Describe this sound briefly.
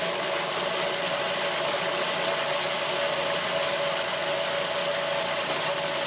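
Countertop food processor motor running steadily, blending a wet cauliflower sauce: an even whir with a strong steady hum tone.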